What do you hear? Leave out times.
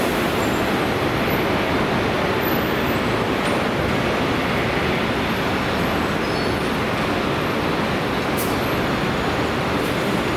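Steady noise of airliner jet engines running at low power on the ground, an even hiss and rumble with no rise or fall in level.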